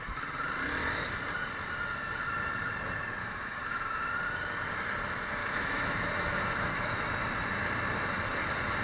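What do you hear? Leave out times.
Honda CBR250 motorcycle riding at road speed, its engine under a steady rush of wind on the microphone.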